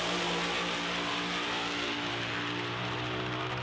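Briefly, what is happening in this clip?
A pair of front-engine Top Fuel dragsters with supercharged, nitromethane-burning V8s rumbling at the starting line.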